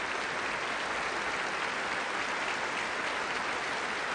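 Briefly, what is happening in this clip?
Large concert-hall audience applauding steadily, a dense, even clatter of many hands clapping.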